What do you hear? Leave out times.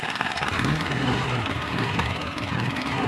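Motorcycle engine running and revved repeatedly, its pitch swinging down and up in two bouts of revving.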